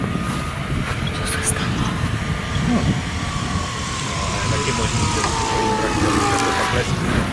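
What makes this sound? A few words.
model airplane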